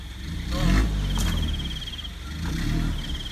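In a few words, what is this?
pickup truck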